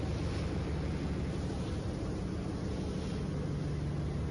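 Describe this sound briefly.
Engine of the boat that pushes the old ferry, running steadily under load with a loud low drone, over the rush of water along the hull. Gusts of wind hit the microphone now and then.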